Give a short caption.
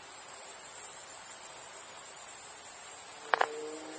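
Crickets in the long grass, a steady high-pitched shrill with a fine rapid pulse.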